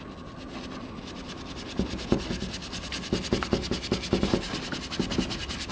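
Round brush scrubbing dry pigment powder into paper in rapid, even back-and-forth strokes, a scratchy hiss that grows louder about half a second in.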